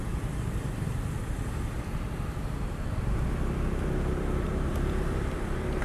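Steady road and wind noise while riding through city traffic: a continuous low rumble of engine, tyres and wind, with a faint steady hum from a vehicle joining about halfway through.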